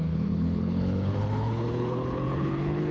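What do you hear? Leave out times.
Motorcycle engine heard from on board over wind rush.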